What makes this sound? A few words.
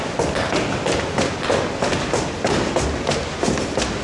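thuds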